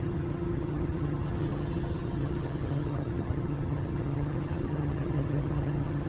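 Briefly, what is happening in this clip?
Diesel railcar running with a steady rumble of engine and wheels on rail.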